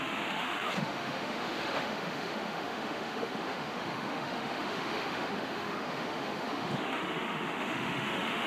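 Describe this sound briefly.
Sea surf breaking on a beach: a continuous rushing wash of waves.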